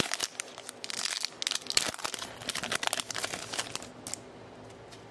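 Plastic wrapper of a hockey trading-card pack being torn open and crinkled as the cards are pulled out, a dense crackling that dies down about three and a half seconds in.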